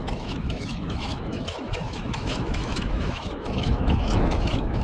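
Sped-up time-lapse audio of a skate ride: a dense, rapid rattle with a low rush, typical of skate wheels rolling over pavement.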